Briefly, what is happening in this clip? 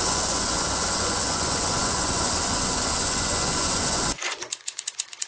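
UH-60 Black Hawk helicopter noise heard from aboard: a steady drone of engines and rotors with a faint steady whine.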